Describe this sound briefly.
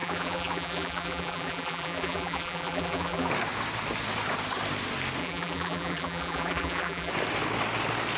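Truck bed liner skidding over snow as it is towed: a steady, loud rushing hiss. The towing ATV's engine runs low underneath.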